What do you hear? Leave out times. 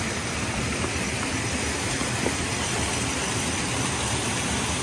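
Steady rushing hiss of outdoor garden ambience, with no distinct events standing out.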